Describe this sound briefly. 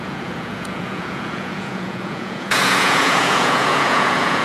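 Steady traffic noise from vehicles on a snowy highway.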